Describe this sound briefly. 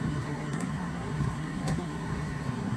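A few light, scattered computer mouse and keyboard clicks over a steady electrical hum.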